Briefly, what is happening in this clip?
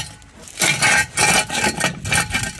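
Steel jack stand clanking on concrete as it is moved and set in place under the car: a series of metallic knocks with a short ring.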